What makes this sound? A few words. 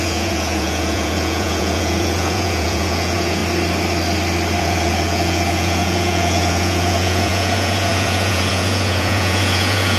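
truck engine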